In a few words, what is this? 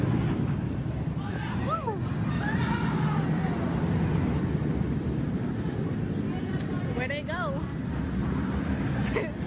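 roller coaster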